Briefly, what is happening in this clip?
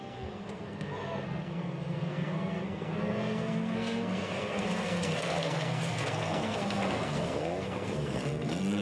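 A pack of folkrace cars racing on a dirt track: several engines rev up and down through the gears and overlap as the cars pass.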